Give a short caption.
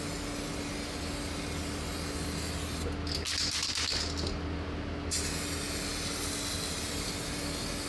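Aerosol can of 2K clear coat spraying headlight lenses.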